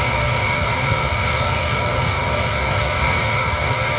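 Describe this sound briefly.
Steady running sound of a gas-fired hydronic boiler with its burner firing: a low, even rumble under a constant hum with several steady high tones, unchanging throughout.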